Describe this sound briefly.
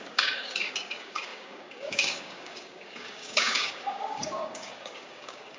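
Scattered clacks and knocks of inline hockey sticks striking the ball and the rink floor, with the scrape and rattle of inline skates. A few of the hits are sharper.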